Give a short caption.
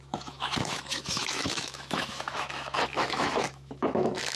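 Plastic packaging crinkling and rustling in bursts as the power station's AC charging brick is unwrapped.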